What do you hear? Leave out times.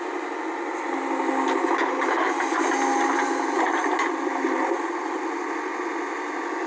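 JCB backhoe loader's diesel engine running steadily while the backhoe arm digs.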